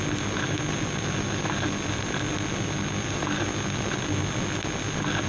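Vinyl record surface noise in the silent groove between pieces: a steady hiss with scattered faint crackles and one sharp click about four and a half seconds in.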